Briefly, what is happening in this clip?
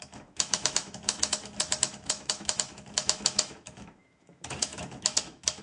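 1945 Olympia Progress portable typewriter being typed on steadily.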